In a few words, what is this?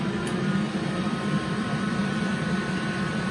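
ventilation fan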